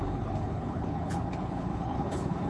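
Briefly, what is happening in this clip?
Isuzu Erga city bus's diesel engine running steadily, heard from inside the passenger cabin.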